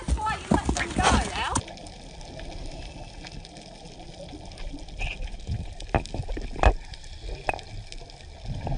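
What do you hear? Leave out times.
A horse moving and bucking on a dirt paddock, with hoof thuds and people's voices.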